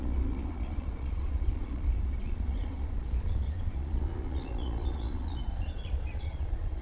Berlin, Buch, Mittelbruch / Torfstich - wetland, nature reserve
15:00 Berlin, Buch, Mittelbruch / Torfstich 1